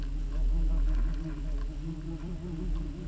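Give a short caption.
Underwater hum of the boat motor towing the lures, a steady low drone with a wavering pitch and a few faint ticks.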